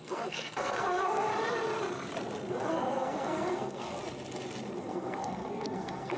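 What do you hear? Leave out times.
Axial SCX10 II scale RC crawler's electric motor and gearbox whining, the pitch rising and falling with the throttle as it crawls over rocks.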